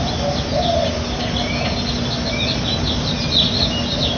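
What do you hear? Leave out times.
Birds chirping, with many short high calls over a lower wavering sound.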